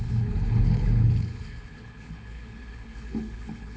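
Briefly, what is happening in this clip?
Sportfishing boat's engines running with a steady low rumble.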